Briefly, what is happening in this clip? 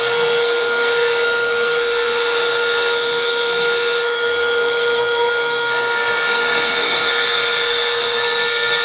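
Parkside PRSA 20-Li A1 cordless drywall cutter running at a steady, constant speed of about 30,000 rpm. Its 1/8-inch bit is routing a cut through a plasterboard panel, which gives a steady whine.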